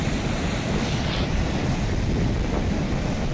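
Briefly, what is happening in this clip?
Muddy flash-flood water rushing past in a loud, steady torrent, heaviest in the low rumble, carrying debris over a road after heavy rain.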